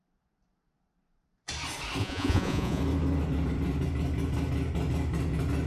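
A Harley-Davidson Dyna's air-cooled V-twin engine is started: quiet at first, then it cranks abruptly a little under one and a half seconds in, catches about half a second later and runs steadily and loudly.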